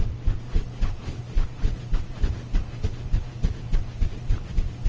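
Makeup brush stroked quickly back and forth over a microphone's foam cover, making soft swishes with a low thud on each stroke, about three a second, over a steady low hum.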